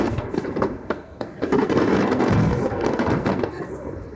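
Aerial firework shells bursting in a run of repeated bangs and crackles, with people's voices underneath.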